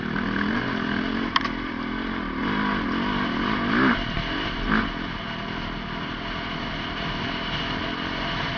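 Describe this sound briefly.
Dirt bike engine running while riding a rough dirt trail, its pitch rising and falling as the throttle is worked. A handful of sharp knocks and clatter from bumps are scattered through it.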